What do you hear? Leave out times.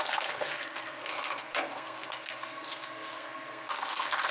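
Water poured from a plastic bottle into a plastic basin of clothes, in two long pours.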